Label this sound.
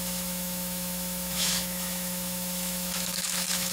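tissue paper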